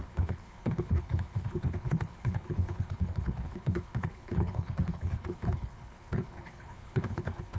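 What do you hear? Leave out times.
Typing on a computer keyboard: an irregular run of keystrokes with short pauses between words.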